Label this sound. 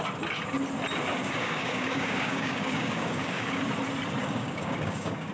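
diesel engine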